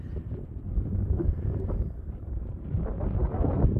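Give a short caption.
Wind buffeting the phone's microphone in a snowstorm: an uneven, gusty low rumble.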